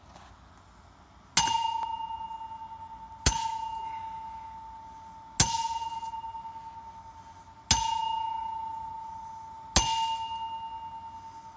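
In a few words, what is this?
sledgehammer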